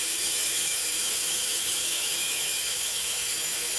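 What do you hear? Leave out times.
Hirobo Quark electric micro RC helicopter spooling up.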